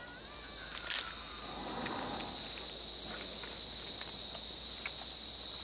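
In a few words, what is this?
insects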